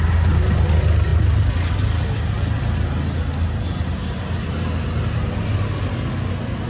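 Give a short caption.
Street background noise.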